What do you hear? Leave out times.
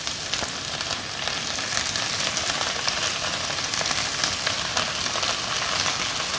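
Chopped sorrel leaves sizzling as they go into hot oil and frying onion in a stainless steel frying pan.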